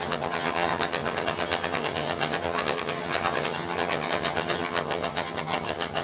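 Roller-coaster chain lift hauling the train up the lift hill: a rapid, even clatter of anti-rollback dogs clicking over the ratchet track, many clicks a second over a low chain rumble.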